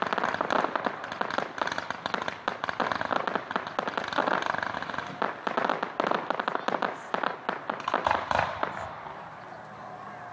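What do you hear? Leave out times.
Aerial fireworks crackling.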